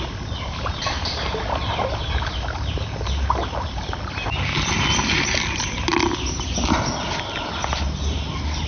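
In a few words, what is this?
cat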